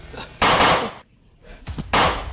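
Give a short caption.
A series of about eight loud gunshot-like bangs at uneven intervals, each with a short ringing tail.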